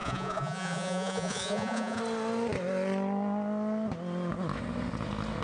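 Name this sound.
rally car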